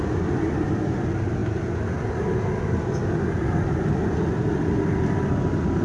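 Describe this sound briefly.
Steady, loud rumble of wind and rough sea heard aboard a ship ploughing through a storm.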